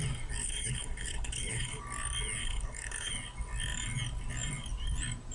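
Fly-tying thread being wound forward along a hook shank held in a vise: faint, high rasping sounds repeating about every half second as the bobbin goes round.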